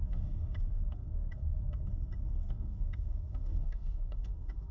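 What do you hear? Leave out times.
Cabin noise of a Range Rover L405 driving slowly in restricted-performance mode: a steady low rumble of engine and road.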